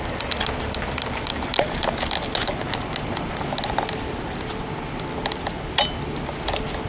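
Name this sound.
HVAC unit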